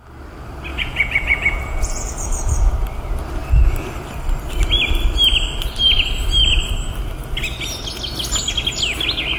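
Wild songbirds singing in the Scottish Highlands: a quick run of chirps, then a series of repeated down-slurred whistles and a busier warbling phrase near the end. A low rumble runs underneath, and the sound fades in over the first second.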